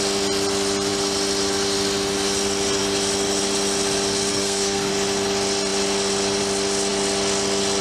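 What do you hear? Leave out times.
Steady drone of a truck engine and hydraulic pump powering a Palfinger PK32080 articulating crane while its boom is being operated.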